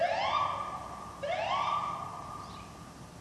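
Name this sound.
ambulance siren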